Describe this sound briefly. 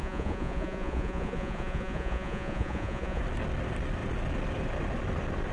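Racing kart engine running at speed over a heavy low rumble, with its note rising and falling through the lap.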